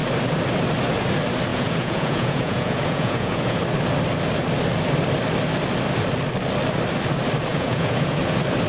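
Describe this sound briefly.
Heavy wind-driven rain pelting a car during a thunderstorm, heard from inside the cabin as a steady, even rush of noise with the gale behind it.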